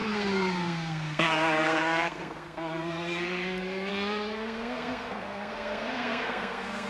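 Williams-Honda Formula 1 car's turbocharged V6 engine heard trackside, its note falling as the car slows for a corner and then climbing again as it accelerates out.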